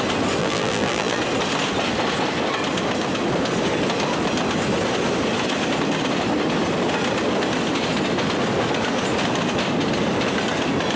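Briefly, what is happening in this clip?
Freight cars of a long train, woodchip gondolas and boxcars, rolling past close by: a steady, loud rumble of steel wheels on the rails, with repeated clicks.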